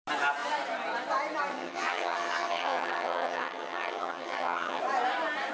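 Many people talking at once: overlapping crowd chatter at a steady level, after a very brief dropout to silence at the start.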